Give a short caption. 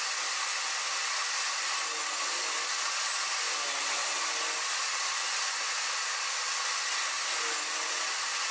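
Table saw running steadily while it cuts a series of narrow notches in a pine block fed through on a crosscut sled, making the slots of a finger (box) joint.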